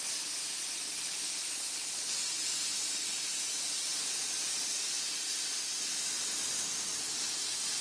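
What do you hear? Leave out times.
Plasma arc cutting torch on a CNC gantry bevel head cutting steel plate.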